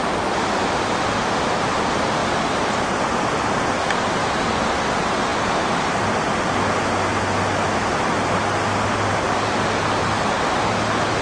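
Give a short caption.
Steady, even hiss that holds at one level throughout, with no hoofbeats or other distinct sounds standing out.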